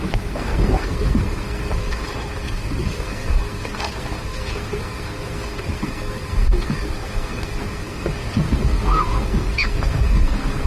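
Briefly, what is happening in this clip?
Small waves lapping and slapping against a bass boat's hull.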